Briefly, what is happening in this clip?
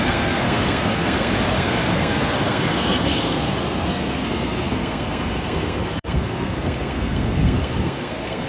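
Steady rush of white water over the rocks of a mountain river, mixed with wind.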